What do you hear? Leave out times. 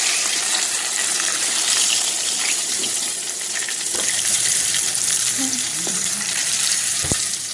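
Chicken wings deep-frying in a pot of hot oil: a steady, dense crackling sizzle.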